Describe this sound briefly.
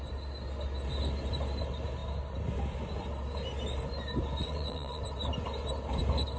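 Small crawler bulldozer's diesel engine running under load as it pushes dirt and rocks, with the steel tracks clanking and a wavering high squeal throughout.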